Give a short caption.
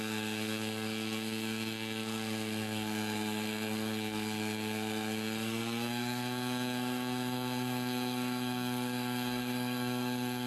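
Portable fire pump engine running flat out while pumping water from the tank out to the hose lines.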